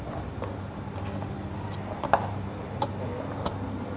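Small irregular clicks and ticks of wires and a plastic 8-pin relay socket being handled as wires are fitted into its screw terminals, over a steady low hum. The sharpest click comes a little past halfway.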